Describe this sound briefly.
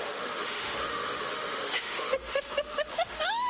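RevAir reverse hair dryer's suction motor running steadily on setting 1: a vacuum-cleaner-like rush of air with a high, steady whine.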